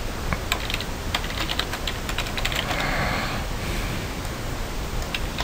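Computer keyboard typing: faint, irregular key clicks in short runs.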